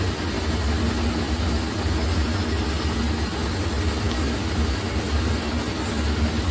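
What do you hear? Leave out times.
Steady mechanical drone of textile mill machinery, rows of spinning frames running, with a low hum and a faint high whine held throughout.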